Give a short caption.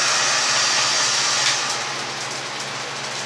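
Electric heat gun running steadily, blowing hot air over wet acrylic pour paint on a canvas.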